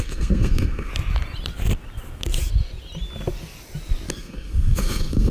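Handling noise from a camera and its tripod being picked up and set back down on rock: irregular knocks and clicks over a low rumble.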